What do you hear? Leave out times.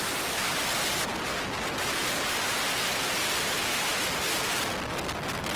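Loud, steady wind rushing over a phone's microphone as the phone is held out on a motorcycle riding at high speed.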